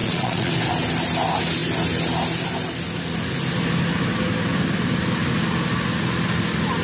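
Air spray gun hissing as paint is sprayed onto a truck cab, over a steady low machine hum; the hiss drops away about three and a half seconds in.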